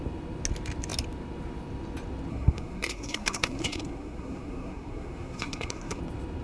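Small clicks and taps of plastic and metal model-locomotive drive parts being handled and fitted together by hand, in three short flurries.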